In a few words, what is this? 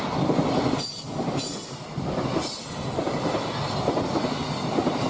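freight train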